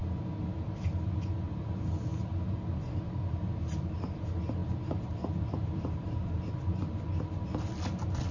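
A few short hissing puffs of air from a rubber bulb lens blower being squeezed, the last ones coming in a quick cluster near the end, over a steady low room hum with faint small clicks from handling.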